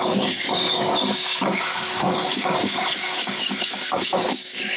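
Vacuum cleaner running with its nozzle down in the fuel pump access well, a steady hiss with a faint low hum. It starts suddenly just after the beginning, and irregular rattles come through as it sucks up the dirt and debris around the pump ring.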